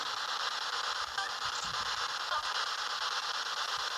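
Steady hiss of radio static, with a few faint ticks.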